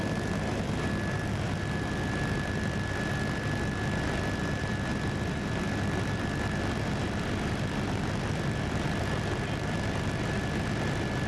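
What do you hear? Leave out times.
Helicopter cabin noise in flight: a steady low drone of rotor and engine with a high, steady whine over it.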